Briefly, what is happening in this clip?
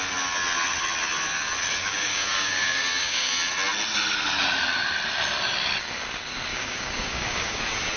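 Electric angle grinder cutting through a steel T-iron roof girder.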